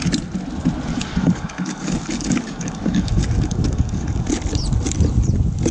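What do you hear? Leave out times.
House sparrows pecking and scrabbling in loose sunflower seed and cracked corn on a wooden platform feeder: a dense run of quick clicks, taps and seed rattles.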